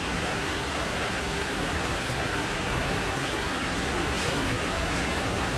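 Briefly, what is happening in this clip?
Heavy tropical rain pouring down, a steady rushing hiss.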